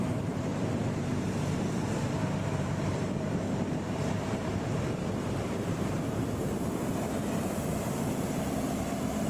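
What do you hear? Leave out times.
Griffon 12000TD passenger hovercraft running at close range: a loud, steady drone from its ducted propellers and lift fans, mixed with the hiss of blown spray and wind on the microphone.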